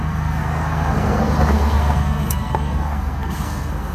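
Low engine rumble of a motor vehicle, swelling to its loudest about halfway through and then easing off, with a single sharp click a little past the middle and a short hiss near the end.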